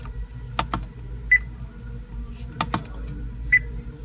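Two short, high confirmation beeps from an Acura's infotainment system, about two seconds apart, as a setting is changed. Between and before them come a few sharp clicks of the console controls being pressed.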